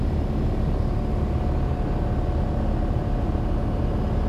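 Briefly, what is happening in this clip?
Cessna 182's piston engine and propeller running steadily in flight, heard from inside the cabin as an even drone that does not change.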